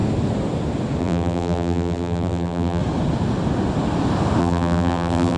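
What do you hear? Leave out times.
Sea waves breaking on the shore.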